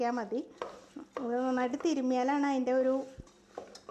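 Hand mixing beef with onions and masala in an aluminium pressure cooker, with soft stirring noise and a few sharp clicks against the pot. A woman's voice speaks over it, the loudest sound, in drawn-out phrases at the start and from about one and a half seconds in.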